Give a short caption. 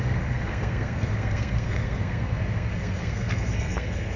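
Steady outdoor ambience beside floodwater: a continuous low rumble, with short high bird chirps here and there.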